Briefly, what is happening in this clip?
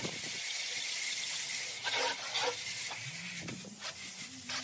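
Garden hose jet hissing as it sprays water inside an air-conditioner condensing unit, rinsing the compressor and coil.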